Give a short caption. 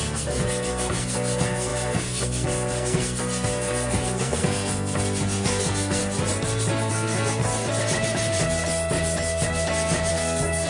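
Hand wire brush scrubbing the wet, rusted surface of a steel M40 helmet shell in quick back-and-forth strokes, a continuous scratchy rasp.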